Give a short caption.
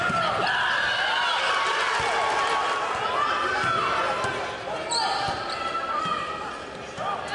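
Basketball game sounds in a gym: a ball bouncing on the hardwood floor, with voices calling out on the court.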